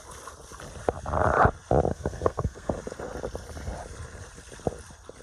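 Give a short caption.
Water from a garden hose spraying onto a puppy and splashing on wet concrete.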